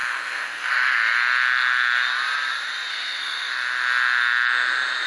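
A mass of honeybees buzzing, a dense steady hum that swells louder twice.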